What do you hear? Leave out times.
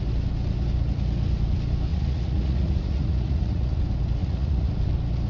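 Semi-truck driving on the road.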